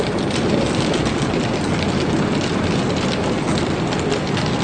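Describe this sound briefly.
A long consist of model diesel locomotives rolling along the layout's track: a steady rumble of wheels and motors, with a dense patter of small clicks from the wheels over the rail.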